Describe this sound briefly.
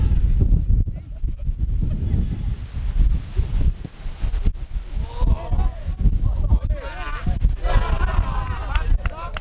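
Wind buffeting the microphone with a heavy low rumble throughout.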